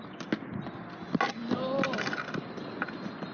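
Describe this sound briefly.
Street hockey on asphalt.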